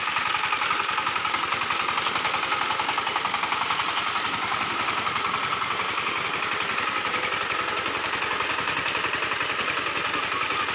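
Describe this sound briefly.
SIFANG 20-horsepower power tiller's single-cylinder diesel engine running steadily under load as it puddles a flooded paddy field, with a fast, even beat.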